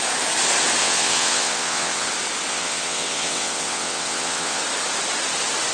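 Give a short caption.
Ocean surf breaking and washing up a sandy beach.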